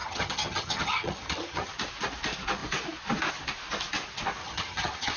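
A broom sweeping a tiled floor, with irregular scratchy strokes of the bristles and one sharp knock about three and a half seconds in.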